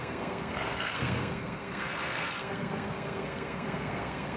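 Engine running steadily, with two short bursts of hissing about one and two seconds in.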